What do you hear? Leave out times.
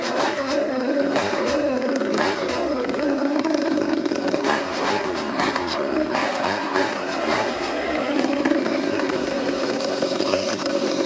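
Two-stroke brush cutter engine with an aftermarket expansion chamber and power filter, idling and being blipped with a motorcycle twist-grip throttle. It gives a few quick revs.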